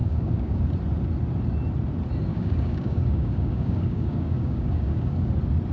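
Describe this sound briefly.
Steady low rumble of tyre and engine noise inside a moving car's cabin, with a few faint clicks.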